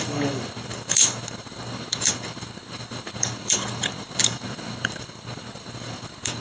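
A plastic Transformers action figure being handled and posed: a handful of sharp plastic clicks and taps as its parts are moved, the loudest about a second in, with faint handling rustle between.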